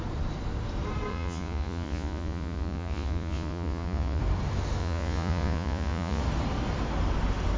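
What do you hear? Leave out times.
Steady urban street noise: road traffic running past with a heavy low rumble, and faint voices in the background.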